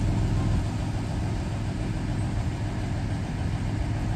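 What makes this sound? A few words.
locomotive engine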